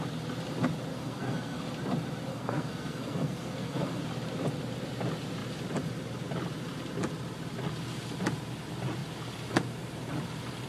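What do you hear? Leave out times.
Windshield wipers of a car sweeping.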